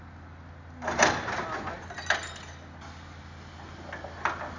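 Demolition excavator with a hydraulic shear attachment breaking up a steel-framed building, over the steady drone of its engine. About a second in there is a loud crunching, scraping crash of metal and masonry, followed by a few sharp metallic bangs.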